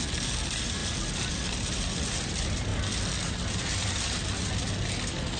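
Metal shopping cart rolling across a concrete store floor: a steady low rumble with a couple of short rattles near the start, over the background hubbub of a busy warehouse store.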